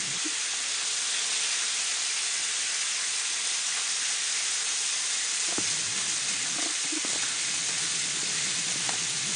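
Cod frying in a pan: a steady sizzling hiss, with a few faint clicks about five and a half and six and a half seconds in and near the end.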